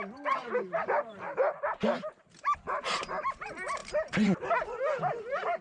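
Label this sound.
dog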